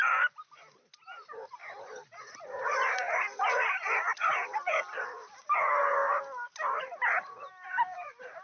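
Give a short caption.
A pack of young blue Gascony griffon hound puppies giving tongue, the hounds' baying on game, here on wild boar. High overlapping yelps, howls and bays run almost without a break.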